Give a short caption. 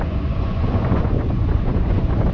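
Wind rushing over the microphone while a mountain bike is ridden along an asphalt road, with the tyres rumbling on the tarmac.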